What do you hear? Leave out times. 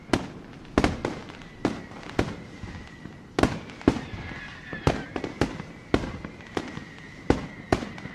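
Fireworks display.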